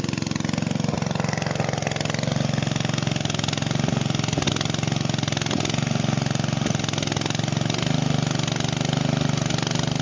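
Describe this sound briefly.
Small motor of a homemade miniature flour mill running steadily, an even drone that holds the same pitch and loudness throughout.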